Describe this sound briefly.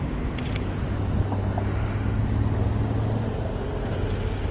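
Road traffic at an intersection: a steady low engine drone from a nearby vehicle over the hiss of passing cars.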